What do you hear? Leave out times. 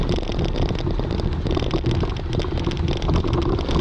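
Off-road 4x4's engine running as it drives slowly over a rutted dirt track, heard from inside the cab: a steady drone and low rumble.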